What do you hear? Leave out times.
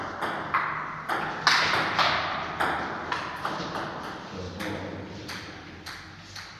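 Table tennis rallies: a celluloid ball clicking off rubber rackets and a Stiga table in quick succession, each hit ringing on in a reverberant room, with short lulls between points.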